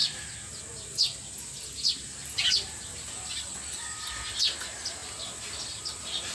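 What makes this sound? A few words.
rooster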